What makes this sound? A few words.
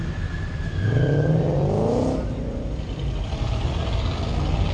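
car engine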